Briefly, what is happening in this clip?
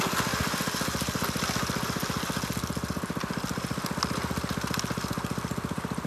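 Small gasoline engine of a water pump running steadily, with water washing through a high banker sluice and scattered small clicks.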